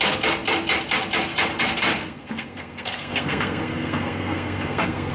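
Excavator-mounted hydraulic breaker hammer pounding rock in rapid, even blows, about eight a second, stopping a little after two seconds in. After that the excavator's diesel engine runs steadily, with a few single knocks.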